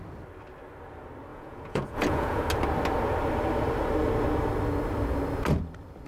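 A car door unlatches with a click about one and a half seconds in and swings open. Steady background noise is louder while it stands open, and the door is slammed shut about five and a half seconds in.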